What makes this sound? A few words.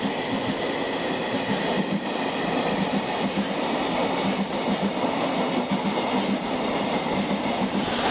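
freight train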